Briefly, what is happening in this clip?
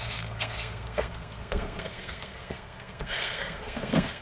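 Broken microwave glass being gathered up and brushed across a hard floor: many short scratchy rustles and light clinks of glass shards.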